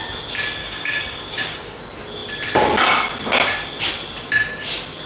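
Cutlery and plates clinking on a counter: a string of about eight light, ringing clinks at irregular intervals.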